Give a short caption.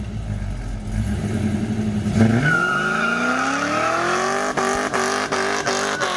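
A 1960s Chevrolet Impala's engine idling, blipped a couple of times.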